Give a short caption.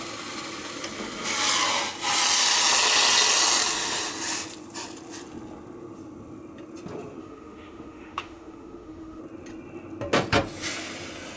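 Liquid poured from a saucepan onto dry kibble in a steel dog bowl.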